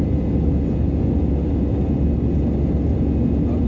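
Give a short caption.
Airbus A320 airliner in its climb after takeoff, heard inside the cabin: a loud, steady drone of jet engines and air rushing past the fuselage, with a low hum underneath.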